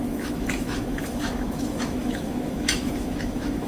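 Close-up eating sounds: chewing a rice dish eaten by hand, with frequent short wet lip smacks and clicks at an irregular pace, over a steady low hum.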